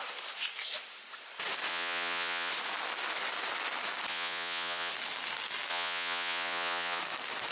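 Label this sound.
rain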